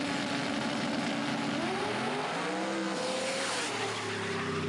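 Drag-race Toyota Sprinter Trueno's engine held at steady high revs on the starting line, then launching about two seconds in, its pitch climbing and dropping back at each of three quick gear shifts.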